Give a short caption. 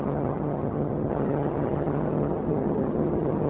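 Steady low rumbling wind noise of a snowstorm ambience, an even roar with no separate events.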